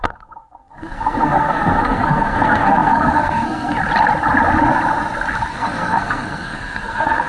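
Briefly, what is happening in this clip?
Muffled water noise recorded underwater through a camera's waterproof housing.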